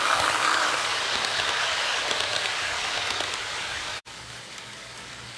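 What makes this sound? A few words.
model train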